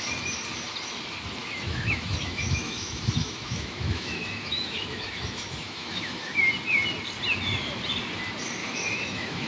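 Songbirds chirping and singing in short phrases throughout, over a faint steady outdoor hiss, with occasional low bumps on the microphone.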